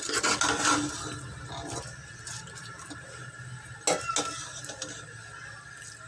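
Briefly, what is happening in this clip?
Metal ladle stirring and scraping through thick cooked lentils and greens in an aluminium pressure cooker.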